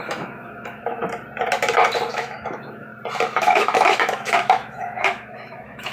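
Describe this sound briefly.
Yellow plastic toy spoon clattering and scraping in a clear plastic cup as a toddler plays with it, in irregular bursts.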